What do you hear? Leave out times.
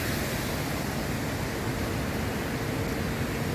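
Steady rushing outdoor noise, even and unbroken.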